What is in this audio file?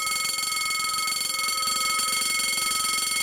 Train passing level crossing
Passage d'un TGV Inoui avec bruit des barrières automatiques. Amusez-vous à compter avec vos oreilles le nombre de wagons (ou voitures) de ce TGV.
Les commentaires sont aussi les bienvenus :-)
Passage of a TGV Inoui (high speed french train) with the noise of automatic barriers. Have fun counting with your ears the number of wagons on this TGV.
Want to support this sound project?
Many many thanks